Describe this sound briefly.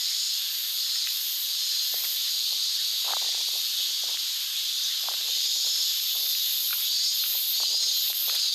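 A summer cicada chorus: a dense, steady, high buzzing hiss.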